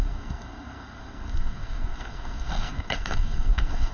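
A few light, sharp clicks close together about two and a half seconds in, over low bumps and rumble of handling noise.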